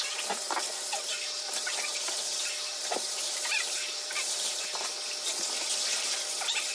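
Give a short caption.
Water running steadily into a bathtub while a dog is washed, with small splashes now and then.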